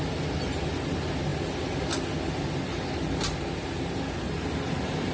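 Generator set engine running steadily with a loud, even low rumble. Two sharp metallic clicks, a little over one and a half seconds in and again about a second later, as the canopy's door is shut and its latch handle turned.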